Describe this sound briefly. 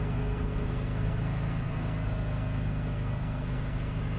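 1992 Bobcat 440B skid steer loader engine running steadily as the machine drives and works its loader arms.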